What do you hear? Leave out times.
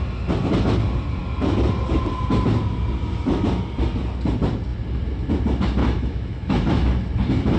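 Hankyu train car running, heard from inside by the closed doors.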